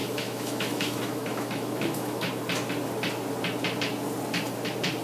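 Chalk tapping and scraping on a chalkboard as words are written: a faint, irregular run of short clicks, several a second, over a steady low room hum.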